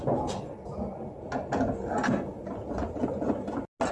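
Small clicks and knocks of screws and a screwdriver being picked up and handled against a machine's plastic cover as it is screwed back on, the loudest knock a little past two seconds in.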